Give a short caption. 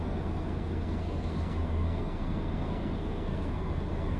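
Setra S 415 NF city bus's diesel engine running steadily at an even pitch.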